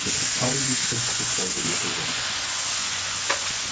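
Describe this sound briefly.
Slice of Black Angus roast beef laid on a hot steel fire plate (plancha) and frying.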